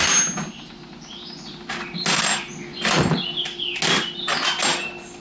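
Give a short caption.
Small steel valve shims and metal valve-train parts clinking as they are handled and set down: about seven sharp clinks spread unevenly, some with a brief high ring.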